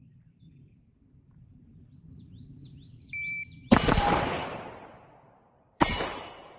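Birds chirping, then a short high beep of a shot timer, followed at once by a gunshot from the 5.56 mm Knight's Armament SR-15 Mod 2 carbine and, about two seconds later, a single shot from the 9 mm Glock 19 pistol after the transition from rifle to pistol. Each shot echoes and fades over about a second.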